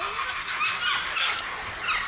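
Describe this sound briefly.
Animal calls: a string of short high chirps and squeals.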